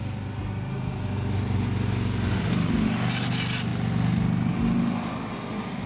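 Large V-twin touring motorcycle riding past on a winding road. Its engine grows louder as it comes close about halfway through, then fades as it pulls away.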